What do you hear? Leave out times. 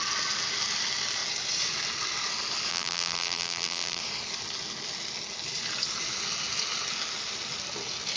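Potato fries deep-frying in hot oil in a wok: a steady sizzle, with a few sharp clicks of the utensils against the pan.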